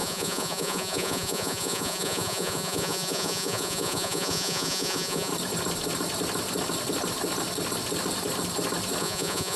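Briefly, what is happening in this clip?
Three small Cotswold Heritage model steam engines (Perseus, Ariel and Isis) running together on steam, a fast, even mechanical beat with a light steam hiss. They are running smoothly, the left-hand Isis engine's valve timing freshly reset to let steam in just before top dead centre.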